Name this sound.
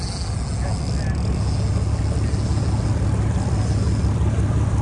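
boat engine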